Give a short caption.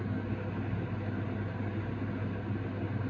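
Steady electric hum of a running motor or fan, a strong low mains-like drone under an even whirring hiss, unchanging throughout.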